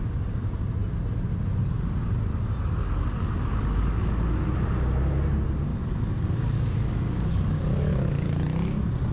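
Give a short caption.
A motorcycle's engine runs steadily with road noise while riding slowly in dense scooter and car traffic.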